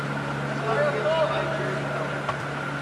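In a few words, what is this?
soccer ball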